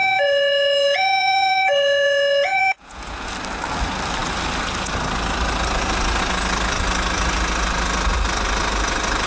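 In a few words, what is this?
crossing signal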